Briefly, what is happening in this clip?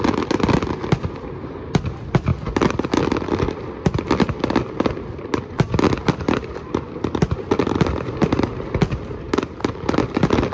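Fireworks display: a dense, continuous barrage of sharp bangs and crackling bursts, packed closely together with no let-up.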